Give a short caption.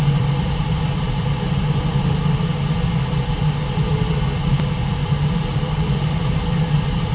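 Steady rushing of Brooks Falls, a waterfall pouring over a river ledge into white-water rapids: a loud, even, deep noise with no break.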